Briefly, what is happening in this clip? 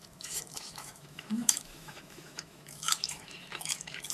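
Close-miked chewing and biting of deep-dish pizza: wet mouth sounds with scattered crisp crunches and clicks, a few bites louder than the rest. A faint low hum sits underneath.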